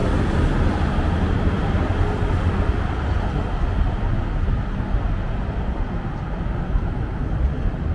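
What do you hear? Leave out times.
Steady city street traffic: cars and other vehicles passing, with a constant low rumble. It swells slightly a couple of times as vehicles go by nearer.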